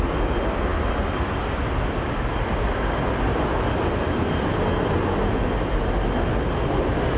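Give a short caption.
Airbus A321-211's CFM56-5B turbofan engines at takeoff thrust as the jet lifts off and climbs away.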